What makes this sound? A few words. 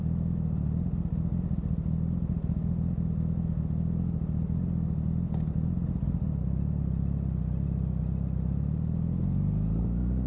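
motorcycle engine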